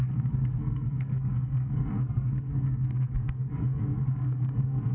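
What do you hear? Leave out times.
Steady wind rush and road noise on a Garmin VIRB action camera's microphone while riding a road bike. It is loud and unchanging, with a deep rumble.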